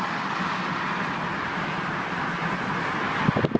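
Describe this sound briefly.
Highway driving noise through an open car window: a steady rush of wind and tyres.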